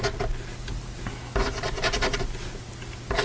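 A coin scratching the coating off a paper lottery scratch-off ticket, in three short runs of quick strokes: one at the start, one about one and a half seconds in and one near the end.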